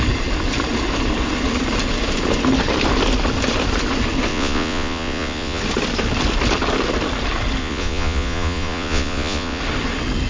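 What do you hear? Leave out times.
Ibis Ripmo mountain bike rolling fast down a dirt singletrack: a steady rumble of tyres on the dirt, with small clicks and rattles from the bike over the bumps.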